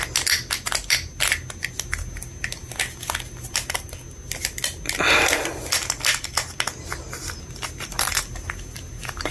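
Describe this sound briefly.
Irregular small clicks and rattles of a Beyblade Burst top's plastic and metal parts being handled and snapped together.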